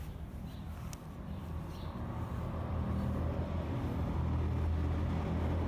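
Motor vehicle engine rumble growing gradually louder, as if a car or truck is approaching and passing close by, with a single sharp click about half a second in.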